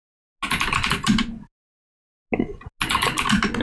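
Typing on a computer keyboard: a quick run of keystrokes about half a second in, a brief faint patter around two and a half seconds, and a second run from about three seconds in.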